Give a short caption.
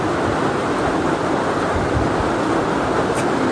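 Steady, even background hiss with a few faint clicks.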